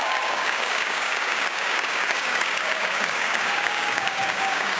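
Hall audience applauding steadily, many hands clapping at once.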